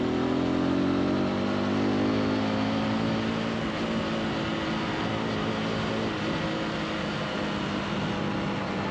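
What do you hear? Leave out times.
Zontes G155 Scrambler's single-cylinder engine pulling the bike along.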